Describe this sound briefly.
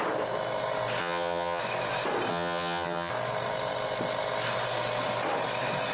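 Electric bread slicer running.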